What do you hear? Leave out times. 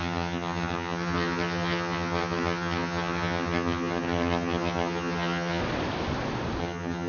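Waterfall rushing steadily: a constant even wash of falling water.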